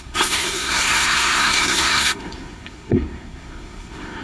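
Aerosol carburettor cleaner sprayed into a Zenith carburettor float chamber: a short squirt, then a steady hiss of about two seconds that cuts off suddenly. A single knock follows about a second later.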